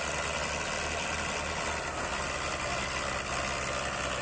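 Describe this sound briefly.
Two diesel farm tractors running hard together, a steady engine drone whose pitch wavers a little as they labour. They are straining to pull a combine harvester on a trailer through soft sand, rear wheels slipping and throwing dust.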